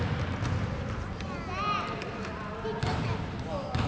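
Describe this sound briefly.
Basketball game in a large indoor sports hall.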